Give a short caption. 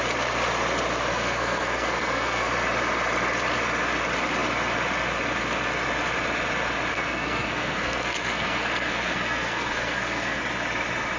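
Baroness LM320AF ride-on front-deck mower running steadily while it cuts roadside grass.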